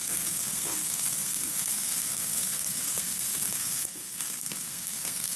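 Frying sizzle: a steady hiss with scattered sharp crackles and pops, dipping briefly a little after three and a half seconds in.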